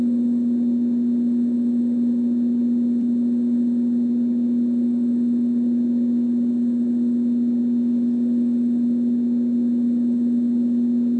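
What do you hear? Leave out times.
A steady electrical hum: one low, constant tone with fainter overtones above it, unchanging throughout.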